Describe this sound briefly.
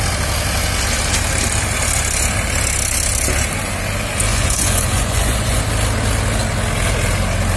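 Mahindra tractor diesel engines running under heavy load, working to drag a stuck, sugarcane-laden trailer rig out of soft ground. The engine sound shifts in level as the pull goes on.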